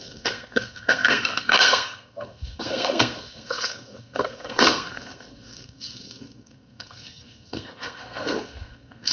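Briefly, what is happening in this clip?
Hard plastic cases handled and opened by hand: irregular clicks, snaps and taps of plastic, with short rustling pours of glitter and sequins into a glass bowl.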